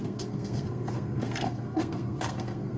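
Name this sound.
machine hum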